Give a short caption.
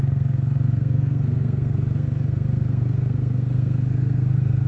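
TVS Ronin 225's single-cylinder engine running at a steady riding pace, heard from on the bike.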